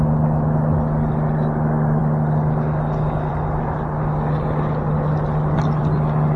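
A steady low hum under an even rushing, rumbling noise like wind on the microphone.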